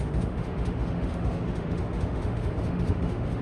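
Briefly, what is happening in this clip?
Hand-sanding the edges of painted wooden cutout pieces: a steady fine scratching of abrasive rubbing on wood.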